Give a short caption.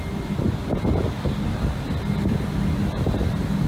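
Wind buffeting the microphone at a ship's rail, over the rush of sea water along the hull and an anti-piracy water-spray nozzle discharging over the side under test.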